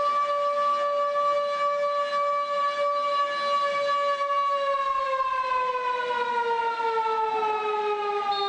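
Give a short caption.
Siren sounding after a goal in a roller hockey hall: one loud held wail that holds steady.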